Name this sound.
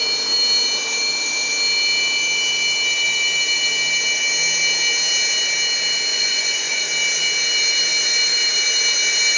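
jet engine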